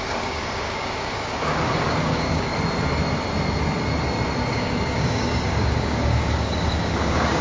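CNC sheet-metal folding machine working as it bends a sheet. A low, steady rumble from its drive starts about one and a half seconds in, over a steady high whine.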